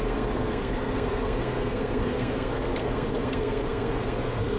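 Steady low rumble heard from inside a car's cabin: the car's engine running, with the automatic car wash's brush machinery working behind it, muffled through the closed windows. A few faint ticks come around the middle.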